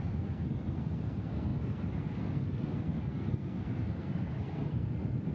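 Wind blowing on the camcorder microphone as a steady low rush, with surf breaking on the shore.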